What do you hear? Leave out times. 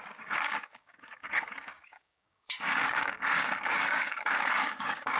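Crushed gravel rattling and crunching in a plastic basin as a hand scrapes and presses the stones.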